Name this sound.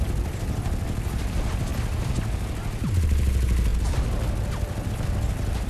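gunfire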